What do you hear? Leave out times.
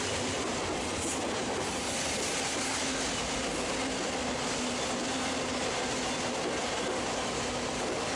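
Freight train cars (boxcars, covered hoppers and tank cars) rolling steadily past, with a continuous rumble of steel wheels on the rails and clicking over the rail joints.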